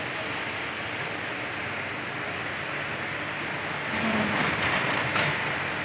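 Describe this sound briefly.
Electric motor and hydraulic pump of a crane's power pack running steadily with a low hum and a faint whine.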